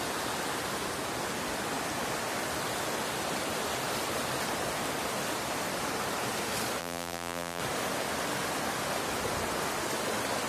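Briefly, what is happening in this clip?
Shallow rocky stream rushing steadily over and between boulders, a constant white-water rush.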